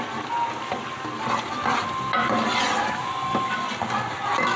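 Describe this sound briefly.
A metal ladle stirring and scraping goat meat and onions in an aluminium pot, with irregular knocks against the pot's sides. The meat and freshly added ground spices sizzle as they are fried down (bhuna).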